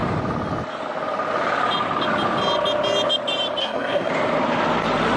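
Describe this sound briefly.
Indian Railways WDP4B diesel locomotive passing close with a steady low rumble.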